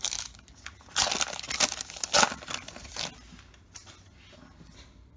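Trading card pack wrapper being torn open by hand. Short crinkles come first, then the loudest stretch of tearing and crinkling from about half a second in to past the halfway mark, then fainter rustling as the cards come out.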